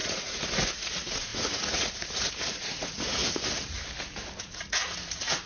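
Bubble wrap crinkling and crackling as hands pull it off a lightsaber hilt: a busy run of crackles, with a few sharper ones near the end.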